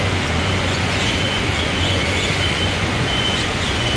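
Steady low rumble of urban road traffic, with short high-pitched beeps repeating at uneven intervals.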